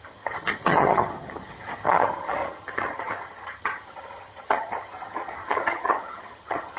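Phillips screwdriver working screws into the thin sheet-metal housing of a patio heater, with irregular metallic clinks, scrapes and knocks from the steel parts; the loudest knock comes about a second in.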